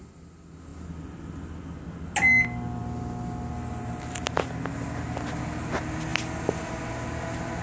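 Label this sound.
microwave oven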